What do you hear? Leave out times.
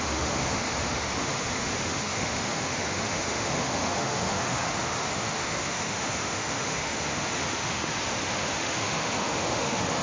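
Steady rush of river water pouring over a long, low dam weir and churning white below it.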